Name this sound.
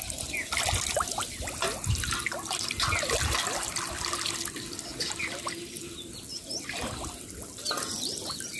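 water splashing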